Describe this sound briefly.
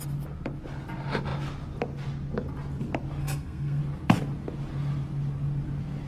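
Scattered light clicks and rustling.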